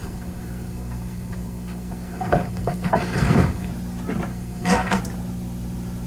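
A steady low hum, with a few knocks and rattles a little under two and a half seconds in and again about four and a half seconds in as the wire mesh lid of a tortoise box is handled.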